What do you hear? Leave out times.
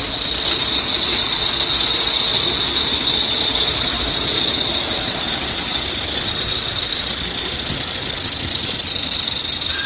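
Live-steam model locomotive running with a steady hiss of steam.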